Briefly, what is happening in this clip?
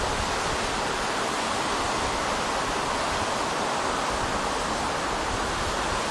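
Steady wash of city traffic noise with wind, an even rushing hum in which no single passing vehicle stands out.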